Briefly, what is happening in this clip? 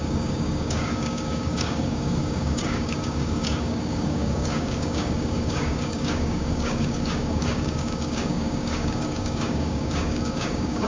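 SMT pick-and-place machine running.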